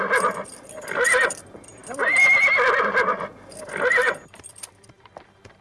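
A horse neighing twice. Each long, high call is followed by a short one. Scattered hoof steps sound on the straw-covered ground after the second neigh.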